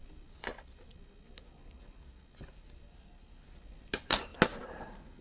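Small taps and clicks of a clear plastic ruler and pencil being handled on cloth over a table, with a few sharp clacks about four seconds in, the loudest of them.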